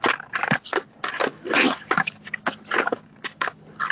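Freestyle skateboard footwork: an irregular run of sharp clacks and taps of the board hitting the ground, mixed with short scrapes.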